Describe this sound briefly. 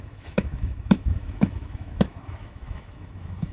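Short-handled pick striking into a bank of packed gravel and earth, digging out a hole.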